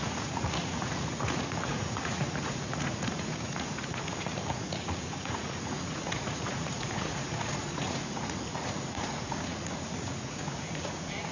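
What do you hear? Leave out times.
Footfalls of a group of people jogging in sneakers on a hardwood gym floor: a continuous, irregular patter of many overlapping steps.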